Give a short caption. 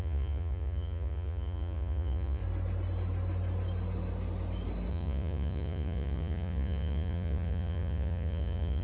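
MBTA commuter rail train passing close by: a steady heavy rumble of coach wheels on the rails.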